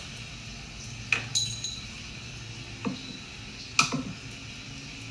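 A ceramic dog food bowl clinking as dry kibble is scooped into it and the dog eats from it: about five sharp clinks, one early pair leaving a brief bright ring, the loudest about four seconds in.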